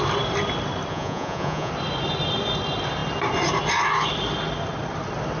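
Metal spoon scraping and clinking against a non-stick karahi and a ceramic plate while curry is served, with a cluster of sharp knocks and a louder clatter about three and a half seconds in.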